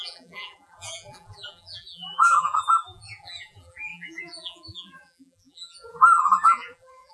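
Zebra dove cooing in two short phrases of rapid, staccato coo notes, about two and a half seconds in and again near the end. This is a local perkutut kept as a lure bird for its crisp, full voice. Smaller birds keep up faint high-pitched chirping throughout.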